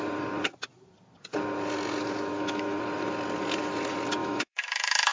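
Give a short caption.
Electric drill running steadily as its twist bit bores into a thin wooden panel.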